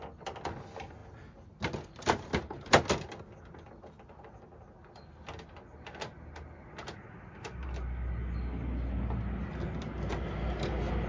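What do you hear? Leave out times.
Plastic clicks and knocks from the hinged front panel and casing of a wall-mounted air conditioner's indoor unit being handled.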